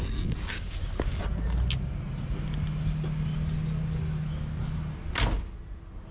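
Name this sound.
car door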